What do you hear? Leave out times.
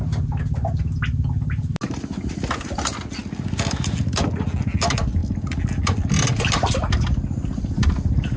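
Water slapping and splashing around a wooden fishing boat over a steady low rumble.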